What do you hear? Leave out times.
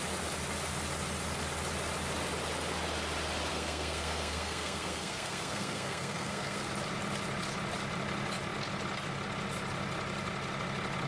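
Tractor engine running while a hydraulic tipping trailer raises its bed and gravel slides off the bed in a long rushing pour.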